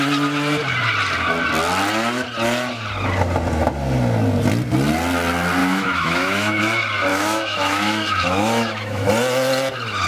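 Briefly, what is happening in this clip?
BMW engine revved hard and repeatedly.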